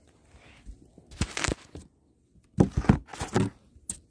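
Several short bursts of scraping and crinkling from a cardboard barrier being pushed and rubbed, loudest in a cluster past the middle, with two sharp clicks near the end.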